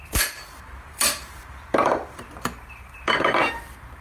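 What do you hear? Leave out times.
Steel wrenches clanking and clinking against the nut and cast housing of a Cub Cadet steering box as a nut is tightened down: a series of sharp metallic knocks.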